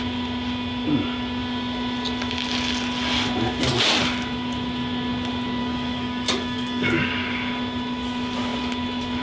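Steady machine hum, with a few short hissing bursts and a sharp click about six seconds in.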